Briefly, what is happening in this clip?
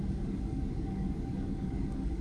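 Boeing 737-800's CFM56-7B jet engines running with a steady low rumble.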